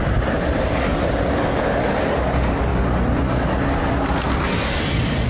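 Steady rush of wind on the camera microphone mixed with road traffic noise, with a brief hiss about four and a half seconds in.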